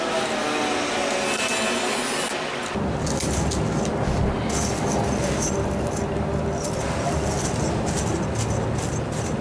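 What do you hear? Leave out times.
Small metal chainmail rings clinking and jingling against each other as they are handled and closed with needle-nose pliers, with a few sharp metallic clicks.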